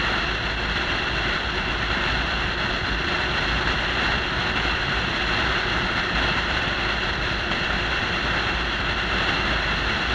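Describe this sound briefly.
Steady rush of wind and road noise at highway speed, heard on a camera mounted on a car's roof, with a deep rumble of wind buffeting underneath.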